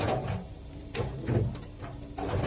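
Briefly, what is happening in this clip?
Sany SY155C excavator's diesel engine running under hydraulic load as the boom and bucket work, with many irregular knocks and clatter in the first two-thirds, settling to a steadier rumble later on.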